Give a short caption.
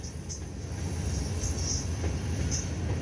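Freight train cars rolling past on steel wheels and rail: a steady low rumble.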